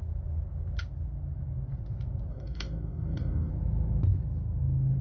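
Handling clicks from a cordless Milwaukee M12 Fuel right-angle die grinder, then one loud knock about three and a half seconds in as it is set down upright on the workbench, over a low background rumble. A steadier low hum comes in near the end.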